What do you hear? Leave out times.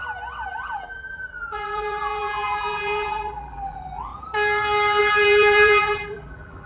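Several fire truck sirens sounding at once, slow wails overlapping fast yelps.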